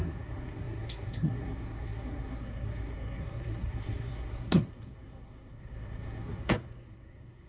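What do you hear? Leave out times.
Mazda Brawny's diesel engine idling steadily.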